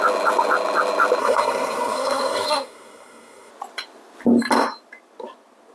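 DF64 flat-burr coffee grinder motor running with short repeated puffs and clicks as the bellows is pumped to purge retained grounds, then cutting off suddenly about two and a half seconds in. Near the end, two loud knocks as the metal-rimmed dosing cup is set down on a scale.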